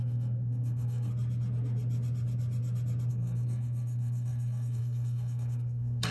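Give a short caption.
Pencil scratching back and forth on smooth drawing paper as it shades, over a steady low hum.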